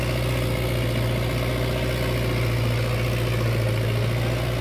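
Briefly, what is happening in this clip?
Sonalika 750 tractor's diesel engine running hard under heavy load as it drags a 22-disc harrow through the soil, a loud, steady, deep drone.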